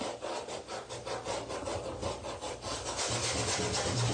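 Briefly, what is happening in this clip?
Paintbrush rubbing paint onto fabric in quick repeated strokes, faint.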